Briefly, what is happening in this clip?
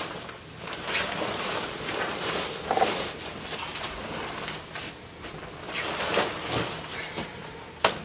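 Crinkly shell fabric of a down comforter and pillows rustling as they are shifted and arranged on a bed, with a few sharp knocks.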